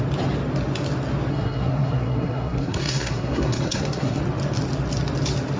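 Whole peppercorns and dry seasoning scattered by hand onto raw swordfish cubes in a steel tray, giving a scatter of small ticks from about halfway in. A steady low hum runs underneath.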